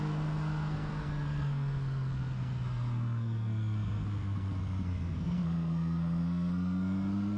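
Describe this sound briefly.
A motor vehicle's engine running while it drives.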